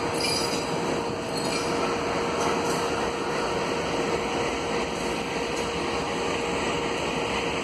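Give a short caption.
Diesel freight locomotives and wagons moving past at close range. The engines run with a steady rumble under a thin, steady high tone.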